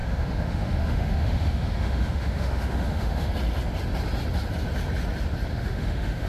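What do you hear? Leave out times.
Freight cars of a passing train rolling by: a steady noise of steel wheels running on rail, strongest in the low end, with faint wheel clicking throughout.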